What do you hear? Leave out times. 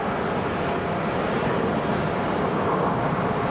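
Boeing 777-300ER's GE90 jet engines running as the airliner rolls out on the runway after landing.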